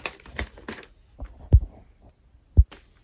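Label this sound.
plastic bag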